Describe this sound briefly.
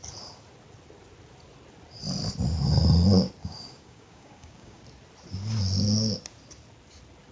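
A woman snoring in her sleep.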